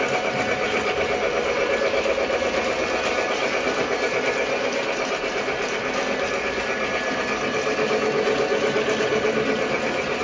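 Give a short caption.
Battery-powered Lionel toy train running steadily around plastic track: the small electric motor and gears whir continuously, with the wheels rattling over the track joints.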